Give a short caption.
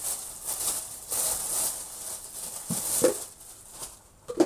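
A thin plastic bag crinkling and rustling as it is handled.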